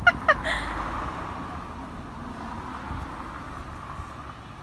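Steady outdoor background noise of distant street traffic, slowly fading, with a few short high-pitched yelps in the first half second.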